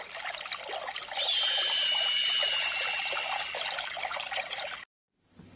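A hissing, trickling sound like liquid being poured, with a high whistling tone through the middle. It cuts off suddenly about four and a half seconds in.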